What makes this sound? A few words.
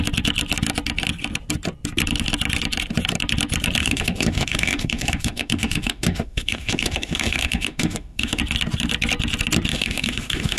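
keyboard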